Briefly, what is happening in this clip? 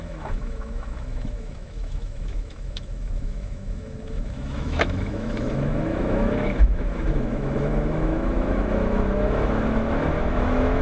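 Chevrolet Camaro engine heard from inside the cabin as the car pulls away and speeds up, with road noise underneath. The engine note climbs in pitch and grows steadily louder.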